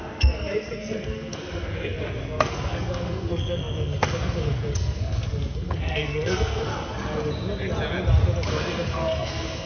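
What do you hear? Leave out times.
Badminton rackets striking a shuttlecock again and again through rallies, sharp cracks at irregular intervals in a large hall.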